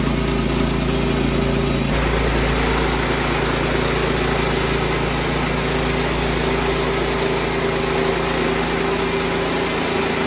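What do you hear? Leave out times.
Woodland Mills HM122 portable bandsaw mill running, its gas engine driving the band blade through a log.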